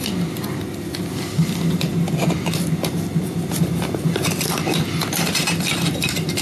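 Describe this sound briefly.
Steel brackets, wheels and fittings of a freeline skate being handled and fitted together on a table.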